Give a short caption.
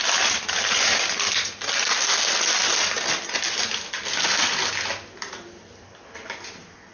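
Crinkling plastic packaging: an instant-noodle packet handled and snipped open with scissors, in a run of irregular crackles and rustles.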